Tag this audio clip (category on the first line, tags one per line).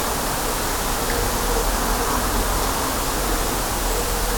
Soundscapes > Nature
artistic-intervention
soundscape
data-to-sound
alice-holt-forest
nature
modified-soundscape
field-recording
phenological-recording
raspberry-pi
weather-data
Dendrophone
natural-soundscape
sound-installation